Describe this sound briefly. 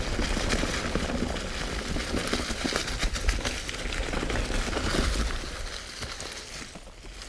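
Mountain bike tyres rolling and crunching through dry fallen leaves on a dirt trail, with the bike rattling over the ground.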